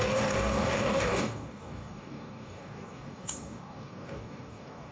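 Household sewing machine stitching fringed trim onto fabric. It runs with a motor tone that rises briefly and then holds steady, and stops about one and a half seconds in. A single sharp click follows about two seconds later.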